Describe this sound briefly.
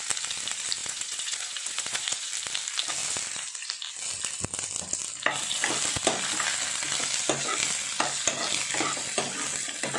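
Sliced onions sizzling in hot oil in a pan.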